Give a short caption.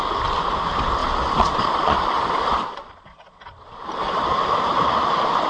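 Running water.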